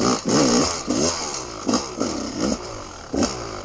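Dirt bike engine revved up and down again and again, the throttle opened and shut every half second or so, its pitch rising and falling with each burst.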